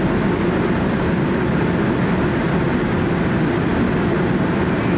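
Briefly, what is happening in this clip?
Cabin noise inside a Boeing 757-200 with Rolls-Royce RB211 engines during touchdown and landing rollout: a loud, steady rush of engines, airflow and runway rumble.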